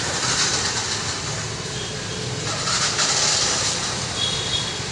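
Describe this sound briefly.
Background road traffic with a low rumble of passing vehicles.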